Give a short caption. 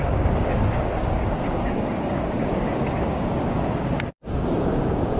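Steady rush of a flowing river with wind buffeting the microphone.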